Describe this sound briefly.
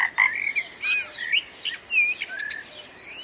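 Frogs calling in a chorus.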